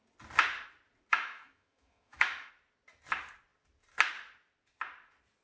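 Kitchen knife chopping a peeled onion on a plastic cutting board: six separate chops, about one a second, each a sharp knock with a short crunchy fade.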